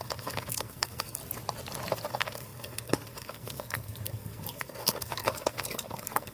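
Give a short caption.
Crunching and wet chewing of chalk chunks coated in grey clay paste, with many sharp crunches in quick succession mixed with squelching paste.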